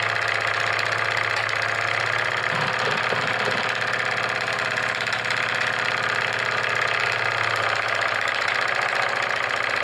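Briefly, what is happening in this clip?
Scratch-built model vertical steam engine running steadily: a fast, even chuff and hiss of steam from its small cylinder.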